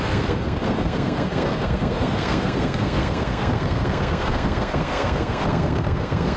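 Blizzard wind buffeting the microphone in a steady, loud rush with a heavy low rumble, and storm waves surging against the ice-crusted lakeshore underneath it.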